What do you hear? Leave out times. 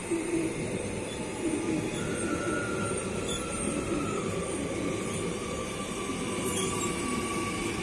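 Train running along the station tracks.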